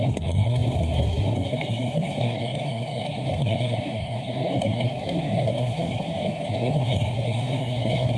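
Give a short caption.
Steady road and traffic noise heard from a bicycle riding along a road: a constant rush of noise.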